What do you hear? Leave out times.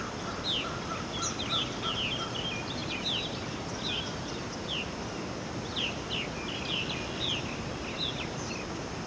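Dawn chorus of several birds: many short, high, downward-sweeping chirps throughout.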